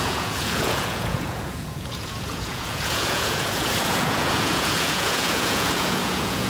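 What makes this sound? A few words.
waves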